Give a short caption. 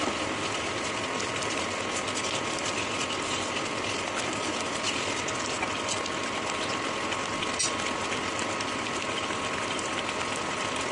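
Masala frying in oil in a kadai, stirred with a wooden spatula.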